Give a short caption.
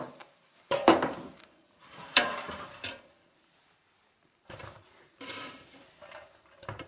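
Handling noises of a cloth full of cooked pilaf rice being lifted and shaken out of a large aluminium pot: rustling cloth and rice with several knocks against the pot.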